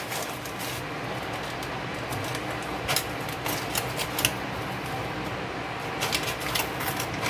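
Knife cutting a green bell pepper held over aluminium foil: a few short, crisp cuts around the middle and a quick cluster near the end, over a faint steady hum.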